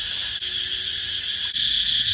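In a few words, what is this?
cicada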